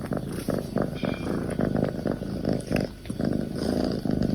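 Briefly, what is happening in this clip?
Norwegian Forest Cat kitten purring steadily and continuously.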